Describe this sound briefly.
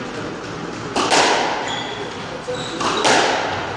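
Squash ball being struck and hitting the court walls.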